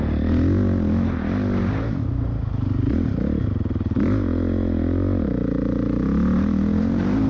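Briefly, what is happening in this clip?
Dirt bike engine revving hard, its pitch rising and falling over and over as the rider accelerates, shifts and backs off around a motocross track.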